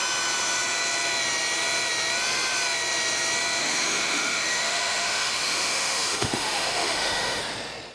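Cordless drill driving a hole saw down through a wooden 2x board, a steady high motor whine over the rasp of the teeth cutting wood, with a brief dip in pitch about two seconds in. Near the end the whine falls in pitch and the sound fades out.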